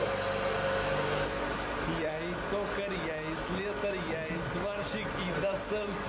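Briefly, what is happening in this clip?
Electric bench grinder running with a steady hum while a bolt is held to the grinding wheel to grind it down. There are two spells of grinding.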